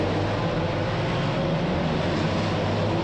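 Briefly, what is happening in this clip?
Touring race cars' engines as a line of cars takes a tight street-circuit corner one after another, several engines overlapping, their notes rising again and again as each car accelerates out.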